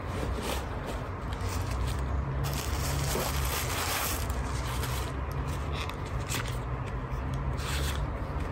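Rustling and crinkling of a cloth dust bag and tissue paper as hands slide a leather sandal out and handle it. The handling comes in irregular bursts, loudest about three to four seconds in, over a steady low hum.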